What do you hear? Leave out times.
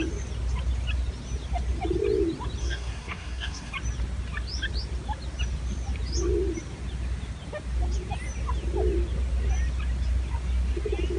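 Francolin (teetar) calling.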